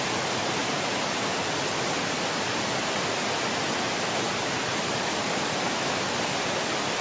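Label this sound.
noise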